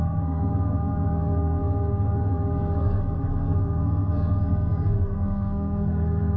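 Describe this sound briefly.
Takeuchi TB145 mini excavator's diesel engine running steadily at working revs, driving the hydraulics for a cutter-bar reed mower.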